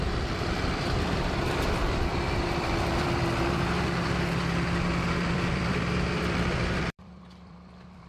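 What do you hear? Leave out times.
John Deere 7810 tractor's six-cylinder diesel running loud and close while pulling a 6 m spring-tine cultivator.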